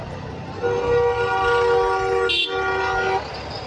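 A vehicle horn held for about two and a half seconds in slow, congested road traffic. It sounds as two close pitches together, over the low running of engines.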